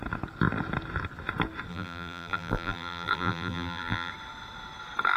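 Scattered knocks and clicks of wooden pieces being handled, then a small power tool runs steadily for about a second near the end and cuts off suddenly.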